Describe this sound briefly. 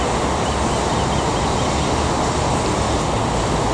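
Steady low rumbling background noise that stays even throughout, with no distinct calls or splashes standing out.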